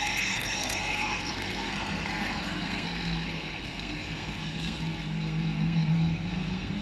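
Toy train running past on its track: its small motor and wheels give a steady low hum that builds a few seconds in and eases near the end, after a few high tones and clicks in the first second or so.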